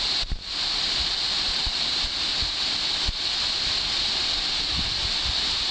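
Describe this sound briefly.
Waterfall spilling over a stone dam onto rocks: a steady rushing hiss of falling water, with a few brief low bumps now and then.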